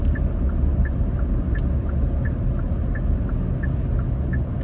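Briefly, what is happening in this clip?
Low, steady rumble of a car's engine and tyres heard from inside the cabin while driving.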